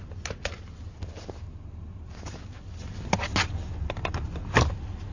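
Scattered sharp clicks and knocks of a clear plastic parts organizer box and plastic trim being handled by gloved hands, the loudest knock about four and a half seconds in.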